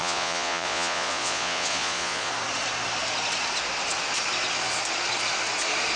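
Tennis rally on a hard court: a ball struck by rackets and bouncing, heard as sharp knocks at irregular intervals, the loudest about one and a half seconds in, over a steady wash of outdoor background noise.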